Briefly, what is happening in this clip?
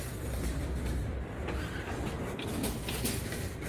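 Double-stack intermodal container train rolling past on its well cars: a steady low rumble of steel wheels on rail, with repeated clicks from the wheels and two stretches of louder hiss.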